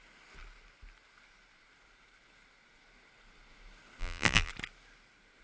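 Big whitewater rapids rushing steadily around a kayak at high water. Two sharp splashing hits come about half a second in, and a louder burst of splashing hits around four and a half seconds in.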